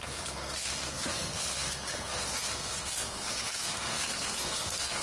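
Boots tramping down damp clay-coated straw in a wall form, with a string of crisp rustling crunches from the straw underfoot, about two a second, as the straw light clay is packed tight.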